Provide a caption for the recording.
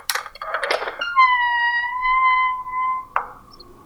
Sound effects > Objects / House appliances
Our balcony door opening and closing